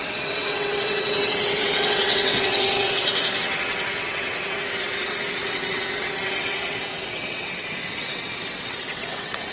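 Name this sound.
RC plane motor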